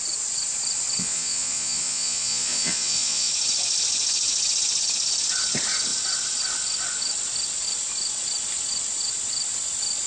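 Insects in woodland: a steady high shrill drone with a chirp repeating about three times a second. A few faint clicks come through, and a brief rasping call about five and a half seconds in.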